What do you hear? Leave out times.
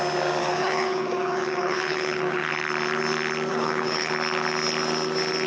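Compass 7HV electric RC helicopter in flight: a steady high whine from the motor and drive over the rotor blades' sound.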